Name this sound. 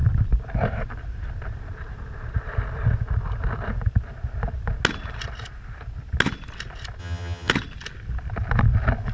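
shotgun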